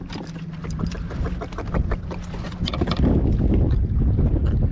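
Wind buffeting the microphone, turning into a loud low rumble about three seconds in, over irregular clicks and knocks as a small trevally is handled and unhooked over a plastic kayak deck.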